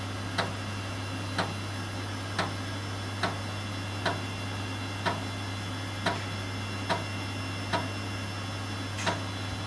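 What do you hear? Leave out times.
YE-Data YD-380B 5.25-inch 1.2 MB high-density floppy drive writing files.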